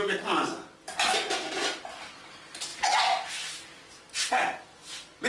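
Voices talking in a language other than English, with light clinks of glass or crockery.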